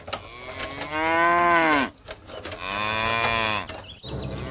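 Cows mooing: two long moos about a second each, with a third starting just before the end, after a few faint clicks.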